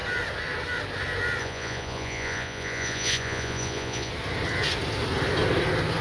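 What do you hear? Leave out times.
Crows cawing over and over, with a couple of sharp knocks in between.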